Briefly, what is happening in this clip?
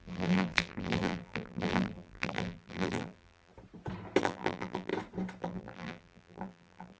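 Brother M343D overlocker being turned slowly by hand at its handwheel with the motor off: irregular soft clicks and knocks from the stitch mechanism as the needles cycle. The turning checks whether the new threading is forming stitches.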